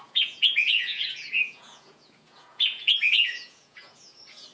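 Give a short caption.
Caged red-whiskered bulbul singing.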